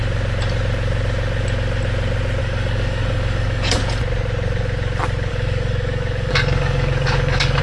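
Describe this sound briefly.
Compact John Deere tractor's diesel engine idling steadily.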